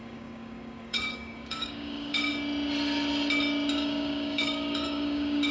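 Sharp metallic clinks that ring on briefly, about six of them roughly a second apart, over the steady hum of a slowly moving model track vehicle's small electric motor.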